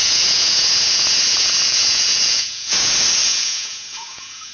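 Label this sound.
compressed air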